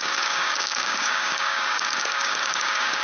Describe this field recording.
Evening natural atmospheric radio (VLF) lstening.